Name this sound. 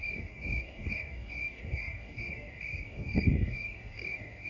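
insect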